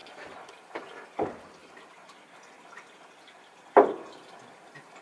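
A few scattered sharp clicks and knocks against a quiet background, the loudest about three and a half seconds in.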